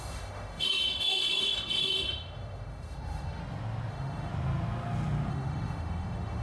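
A vehicle horn honks three short times in quick succession about half a second in. A low traffic rumble swells afterwards.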